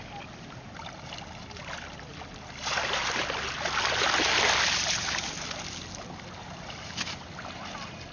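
Shallow river water splashing and rushing as a fishing net is pushed and dragged through it. The splashing starts suddenly about two and a half seconds in, is loudest a second or two later, and fades out over the next couple of seconds, with faint lapping and small drips around it.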